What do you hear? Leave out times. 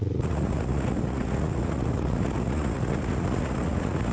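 A motorcycle's engine and exhaust run with a steady low drone while riding slowly in traffic.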